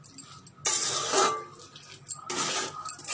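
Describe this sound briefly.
A metal spatula scraping and clinking against a metal kadai as long beans are stirred and fried in it, over a low sizzle. The knocks come irregularly throughout.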